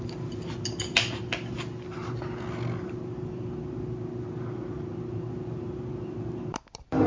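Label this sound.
chopsticks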